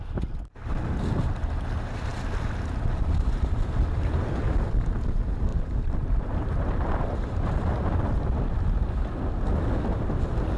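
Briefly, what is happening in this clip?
Wind buffeting the camera's microphone in a loud, rough rumble over choppy sea washing against a concrete breakwater.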